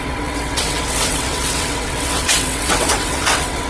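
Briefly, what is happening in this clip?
Plastic packaging rustling as it is handled inside a cardboard box.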